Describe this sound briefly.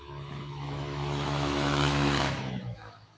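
A motor vehicle passing by.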